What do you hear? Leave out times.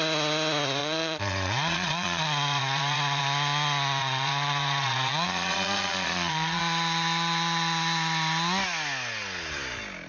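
Husqvarna two-stroke chainsaw ripping lengthwise through an ash log under load.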